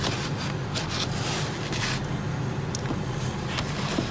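Steady low hum of background noise, with a few faint clicks near the end.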